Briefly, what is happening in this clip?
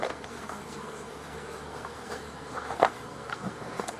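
Honey bees humming steadily around an opened beehive, with a few light knocks as the wooden hive roof is lifted off the honey super.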